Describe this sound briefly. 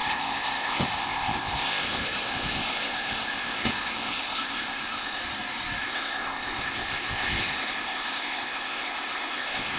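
Steam locomotive running slowly past at close range: a steady hiss of steam with low, irregular buffeting.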